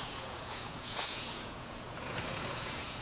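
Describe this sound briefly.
HO scale Tyco Burlington diesel locomotive running around its track.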